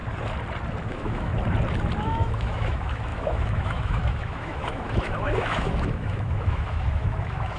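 Seawater sloshing and lapping around a camera held at the water's surface, with a steady low rumble of wind on the microphone and small irregular splashes.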